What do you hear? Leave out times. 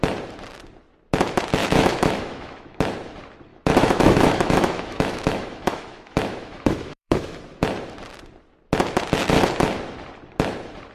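Fireworks going off in quick succession, one sharp burst after another, with a few brief pauses.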